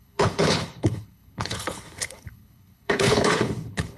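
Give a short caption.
Small hard items, lip products, being dropped and placed into a drawer: an irregular run of clacks and thunks.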